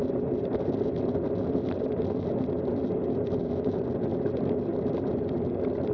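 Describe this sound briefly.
Steady muffled rush of wind on the microphone and tyre noise from road bicycles riding in a group on asphalt, with a few short sharp clicks.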